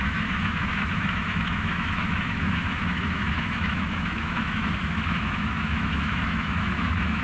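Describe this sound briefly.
ROPA Maus 5 sugar beet cleaner-loader working steadily: a low engine drone under a continuous rushing rattle of beets running through the cleaning rollers and up the loading conveyor into a truck.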